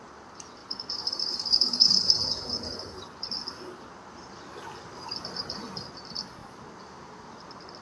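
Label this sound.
insect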